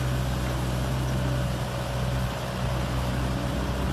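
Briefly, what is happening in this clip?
Eurocomach ES 85ZT mini excavator's diesel engine running steadily with a faint hydraulic whine as it digs sand and swings to load a dump truck, along with the truck's idling diesel.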